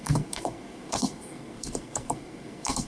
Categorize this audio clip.
Sound effects > Other mechanisms, engines, machines